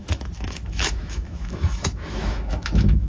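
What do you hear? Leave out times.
Paper and packaging being handled close up: rustling and tearing.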